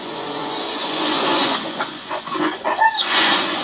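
Closing sound of a TV trailer played back in a room: a noisy rush that swells about one and a half seconds in and then dies away, followed by a few short clicks and brief faint sounds near the end.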